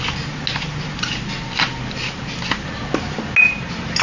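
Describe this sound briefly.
Kitchen prep sounds: a knife knocking through tomatoes on a wooden cutting board.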